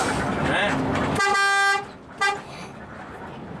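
Bus horn sounding one steady pitched blast of about half a second, followed by a short second toot.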